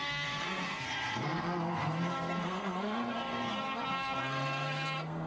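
Toyota Celica GT-Four rally car's turbocharged four-cylinder engine revving up and down hard as the car slides through a corner. A steady high-pitched squeal sits over it and cuts off about four and a half seconds in.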